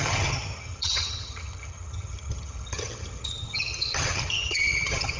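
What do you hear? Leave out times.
Badminton rally on a wooden sports-hall floor: sharp racket strikes on the shuttlecock, short high shoe squeaks and heavy footfalls. The play comes in three busy stretches with short lulls between.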